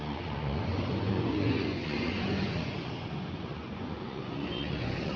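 Road traffic passing close by: engine and tyre noise of a car, then a truck going past, loudest about one and a half seconds in.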